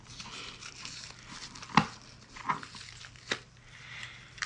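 Handling of a large plastic fashion doll while it is dressed: soft rustling of its clothes with four sharp plastic clicks, the loudest about two seconds in.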